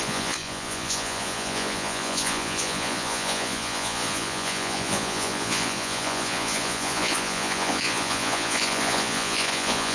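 Steady rain-like hiss with a few scattered sharp clicks, the loudest about half a second in and just before the end.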